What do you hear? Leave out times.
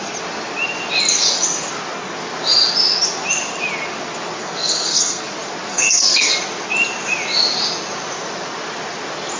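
Birdsong.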